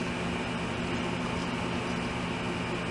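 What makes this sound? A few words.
machine hum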